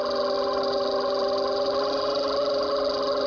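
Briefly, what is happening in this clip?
Underwater drone of a trolling boat's engine and propeller carried through the water, a steady hum with several fixed tones over a noisy hiss.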